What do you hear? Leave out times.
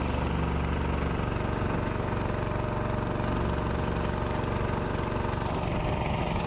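Small outboard boat motor running steadily at speed, with water rushing past the hull.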